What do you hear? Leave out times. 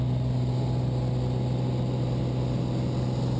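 Cessna 182's engine and propeller drone, loud and steady, heard inside the cabin in flight.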